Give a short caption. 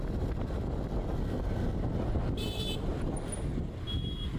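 Steady low rumble of wind and road noise.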